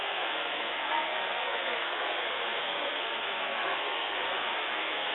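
Steady low hiss of recording background noise, with no distinct event.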